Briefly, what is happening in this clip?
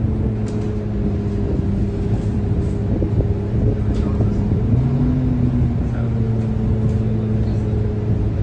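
Scania K230UB single-decker bus's diesel engine and drivetrain heard from inside the cabin while the bus is moving.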